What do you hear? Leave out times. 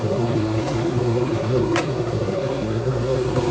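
Wood lathe running steadily with a pen blank spinning between centres.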